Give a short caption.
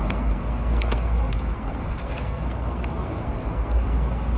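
A few faint clicks and crinkles from a small plastic parts bag being handled and cut open with a folding pocket knife, over a steady low rumble.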